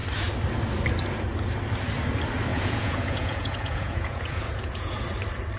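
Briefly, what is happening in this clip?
Small spring trickling steadily out of a clay slope, with a low steady rumble underneath.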